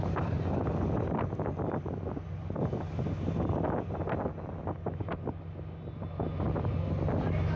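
Strong wind buffeting the microphone in gusts on a ferry's open deck, over the steady low hum of the ship's engines.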